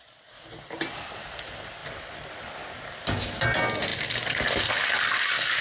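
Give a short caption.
Tofu and tempeh deep-frying in hot oil in a steel wok: a steady, loud sizzle.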